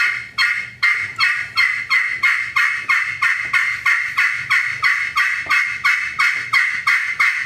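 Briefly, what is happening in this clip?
Friction turkey call played as a hen assembly call.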